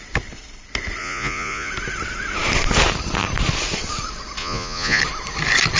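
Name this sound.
RC vehicle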